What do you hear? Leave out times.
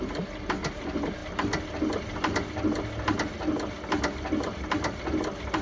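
Lister LR1 single-cylinder diesel engine running slowly after a cold-weather start.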